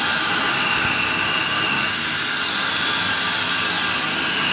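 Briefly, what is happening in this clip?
A power tool running steadily: a loud hiss with a high whine that wavers slowly in pitch, its level jumping abruptly a few times.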